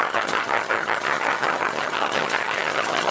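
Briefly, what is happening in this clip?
Narrow-gauge Mikado steam locomotives' exhaust chuffing in a fast, even beat as they work up the line.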